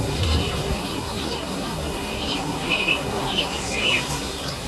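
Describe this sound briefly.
Birds twittering in many short, high chirps, faint, over a low steady outdoor background rumble.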